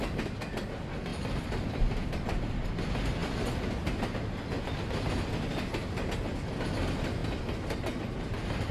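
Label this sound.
freight train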